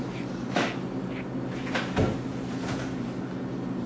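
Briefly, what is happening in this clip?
Kitchen cabinet door banging.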